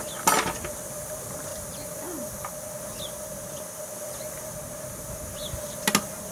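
10.25-inch-gauge miniature steam locomotive standing in steam: a steady high hiss and a steady whine, with two sharp metallic clicks, about half a second in and near the end, as its cab fittings are handled.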